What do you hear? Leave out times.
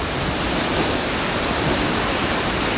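Ocean surf surging into a narrow basalt rock inlet and churning thick sea foam: a steady rushing wash.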